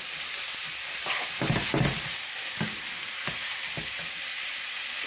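Chopped onion, yellow mini peppers and bacon sizzling steadily in a frying pan as a wooden spoon stirs and scrapes through them, with a few louder scrapes about one and a half seconds in.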